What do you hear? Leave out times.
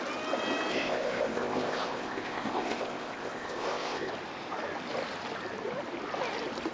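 Shalmala river water running steadily over its rocky bed: a continuous, even stream sound.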